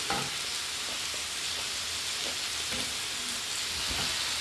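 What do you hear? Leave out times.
Food sizzling steadily on a grill pan over a portable gas burner, with occasional light clicks of utensils against the pan and dishes.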